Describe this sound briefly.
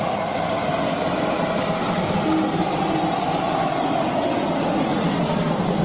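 A train moving through a station: a diesel locomotive's engine running and passenger coaches rolling past, with wheel squeal.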